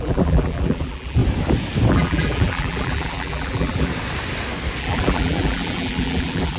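Wind buffeting the microphone in irregular low rumbles, over a steady hiss.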